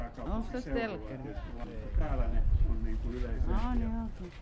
City Mission praising the Lord at the Metro Station.